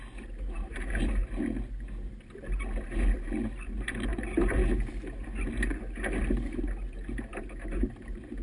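Wind buffeting the camera microphone with a constant low rumble, while choppy river water splashes and slaps against a boat's hull in irregular surges.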